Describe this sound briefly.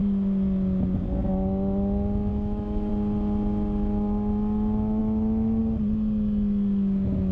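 2021 Kawasaki ZX-6R's 636 cc inline-four running at steady high revs through an M4 Carbon Street Slayer slip-on exhaust, its note easing down and climbing back a couple of times, with wind buffeting the microphone.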